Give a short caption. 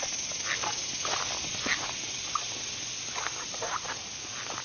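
Footsteps through dry grass and over bare, gravelly ground, with many short, scattered high chirps and rustles over a steady high hiss.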